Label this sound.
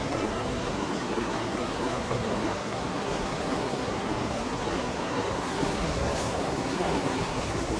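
river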